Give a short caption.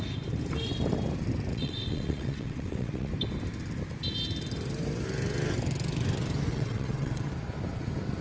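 Steady low rumble of street traffic and wind heard from a pedal cyclo moving along a city street.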